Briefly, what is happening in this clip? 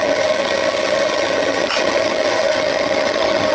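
Small woodturning lathe running quietly with a steady hum, with a faint hiss of a turning tool cutting a spinning pencil lead.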